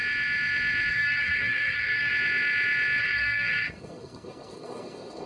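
A loud, steady, shrill alarm-like tone that starts abruptly, holds for about four seconds and cuts off suddenly.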